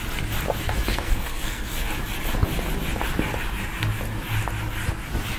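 Whiteboard eraser scrubbing across a whiteboard: a soft, steady rubbing with a few faint clicks.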